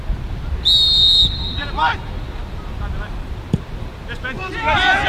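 Referee's pea whistle blown once in a short shrill blast about half a second in, signalling the restart. About three seconds later comes a single thud of the ball being kicked, then players shouting.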